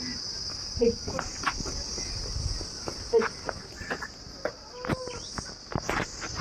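Steady high-pitched chirring of insects, with scattered light clicks and knocks, and a low rumble building near the end.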